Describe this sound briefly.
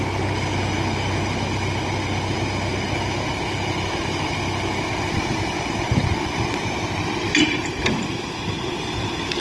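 Water rushing through the open paddles of the upper lock gates into a filling canal lock.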